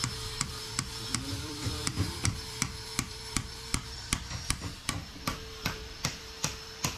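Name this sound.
hammer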